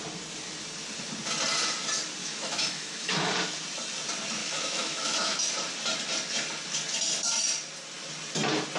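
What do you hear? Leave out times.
Dishes and cutlery clinking and clattering as they are washed by hand in a stainless steel sink.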